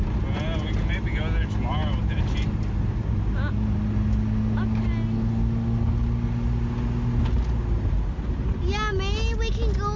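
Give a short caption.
Mazda RX-7 rotary engine heard from inside the cabin while driving.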